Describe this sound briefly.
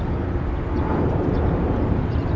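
Jet engines of a Lion Air wide-body airliner climbing out after takeoff.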